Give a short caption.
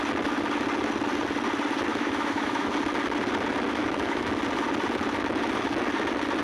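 Single-cylinder diesel engine of a công nông farm truck running steadily while the vehicle drives along, heard from just behind the open engine.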